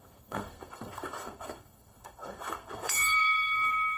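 A bell-like chime of several ringing tones starts suddenly about two and a half seconds in, holds for about a second and a half, then stops abruptly. Before it there are only faint, soft movement sounds.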